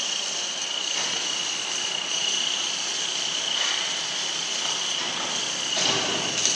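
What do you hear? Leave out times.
Welding turning rolls running: electric drive motors and worm gearboxes give a steady high whine over a hiss, with a few faint knocks.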